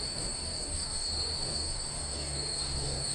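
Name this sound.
insects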